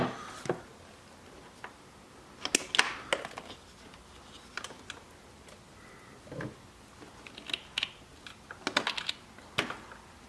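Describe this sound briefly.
Scattered small clicks and rustles of hands handling electrical wires and a plastic solder butt connector, pushing the connector onto a red wire; no heat gun is running.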